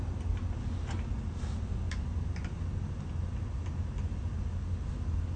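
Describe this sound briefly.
Hand tools working steel return springs on a drum-brake shoe assembly: scattered small metal clicks and taps.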